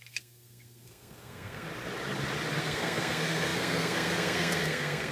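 Lasko 20-inch box fan starting up: after a click about half a second in, the air rush swells over about a second and then runs steadily with a low motor hum.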